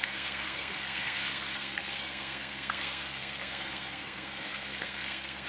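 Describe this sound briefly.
Chicken pieces with ginger and garlic frying in hot oil, a steady sizzle, with a few light clicks as a wooden spoon turns them in the pan.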